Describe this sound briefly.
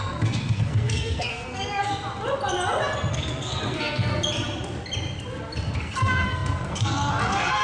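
Floorball match play in a large echoing sports hall: players' shouted calls and voices throughout, with scattered sharp knocks of sticks and the plastic ball.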